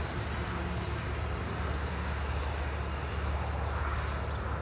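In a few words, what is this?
rumble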